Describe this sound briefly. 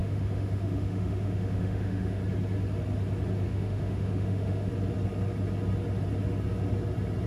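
Bosch front-loading washing machine's drum motor running at a steady speed, a constant low hum, as the drum turns a single wool jumper in a long load-distribution rotation before the spin.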